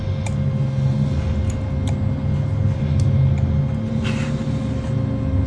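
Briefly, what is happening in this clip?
A few light clicks and a short scrape of a spudger working against the internal parts of an opened Google Pixel 3, over a steady low hum.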